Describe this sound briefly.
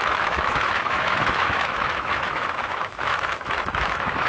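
Rough surf breaking and washing up onto the beach: a steady rushing noise, with irregular low buffets underneath.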